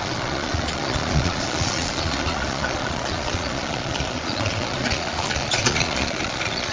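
Small motorbike engine running steadily while riding, with wind rumble on the microphone.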